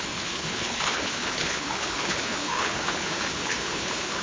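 Pool water splashing and sloshing as a child swims and kicks at the surface, over a steady wash of water noise.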